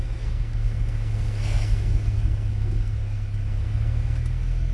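Steady engine and road drone heard from inside a moving car, with a brief hiss about one and a half seconds in.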